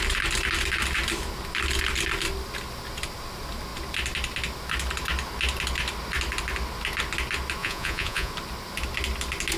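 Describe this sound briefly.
Typing on a GK61 60% mechanical keyboard with Gateron optical Black linear switches, Whale keycaps and lubed, clipped stabilizers: continuous keystroke clacking, with several spells of fast typing.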